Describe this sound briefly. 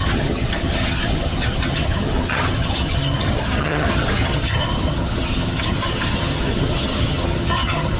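Lamb chops and steak sizzling on a steel teppanyaki griddle, with metal spatulas repeatedly scraping and tapping across the griddle's surface.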